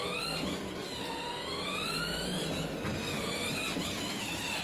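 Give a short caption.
Battery-powered ride-on toy jeep's electric drive motors and gearboxes whining as it drives, the whine rising and falling in pitch as it speeds up and slows.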